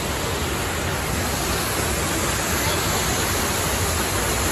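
River water pouring steadily over a small concrete drop, a continuous rushing noise.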